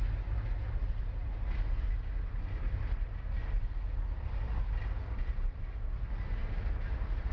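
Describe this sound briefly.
Freight train cars, including lumber-loaded centerbeam flatcars, rolling steadily past: a continuous rumble of steel wheels on the rails with scattered clicks.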